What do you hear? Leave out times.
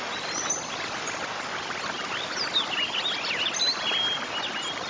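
Steady rushing water, with short bird chirps over it.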